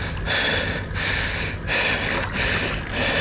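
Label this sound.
breathing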